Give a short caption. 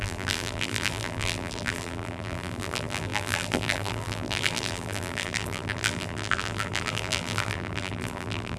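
Dogs' claws ticking and tapping on a vinyl floor as a puppy and two small dogs walk about and sniff each other, in many short, irregular clicks over a steady low hum.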